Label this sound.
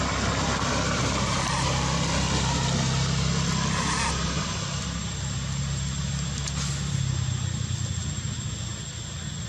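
ambient rumble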